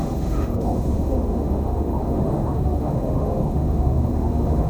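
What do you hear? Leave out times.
Steady low rumble of river current heard from underwater, most of it deep and dull.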